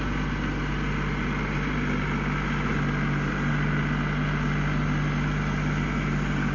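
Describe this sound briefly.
LS G3033H compact tractor's diesel engine running steadily.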